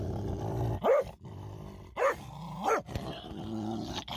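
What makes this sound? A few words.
dog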